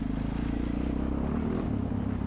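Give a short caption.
Close-up sport quad engine running while it is ridden over a rough dirt trail. The engine revs up and eases off again and again, with some rattle from the machine.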